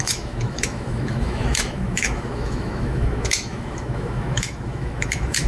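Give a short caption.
Titanium channel-handle balisong trainer with zen-pin pivots and bushings being flipped, its handles and blade clicking sharply and irregularly as they swing open and latch closed. The clicks are quiet and sound very dialed: tight pivots with no play or tap.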